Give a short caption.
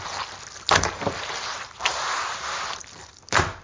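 A soaking-wet dish towel slapped down and wiped across a wooden table.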